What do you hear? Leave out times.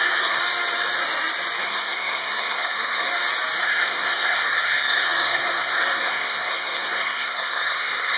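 Small LEGO electric motor driving the ride's plastic Technic gear train, running with a steady whir as the platform and cars turn.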